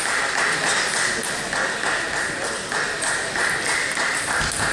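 Table tennis rally: the celluloid ball clicks sharply off paddles and the table, several times over a few seconds, over a steady background hiss in the hall.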